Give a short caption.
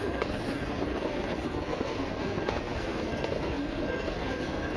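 Long freight train's tank cars and autorack cars rolling past, a steady rumble of wheels on rail with a faint high whine.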